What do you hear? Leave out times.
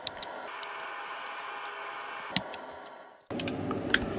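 Keycaps being pressed onto the hot-swappable blue optical switches of a Keychron K3 low-profile keyboard: about four faint, sharp plastic clicks, spaced apart.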